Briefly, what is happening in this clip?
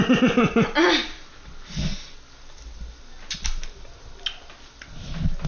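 A woman's brief wordless vocal sound.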